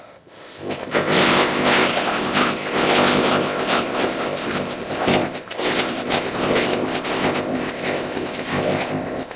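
Dry animal feed being mixed by hand, a steady dense rustling and crackling that starts about half a second in and eases off near the end.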